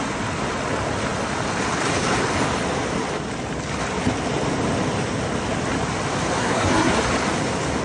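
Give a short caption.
Small Adriatic Sea waves washing over a low rocky shore.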